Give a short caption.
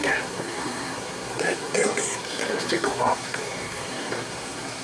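A man whispering in short, broken phrases, with scattered clicks and rustles.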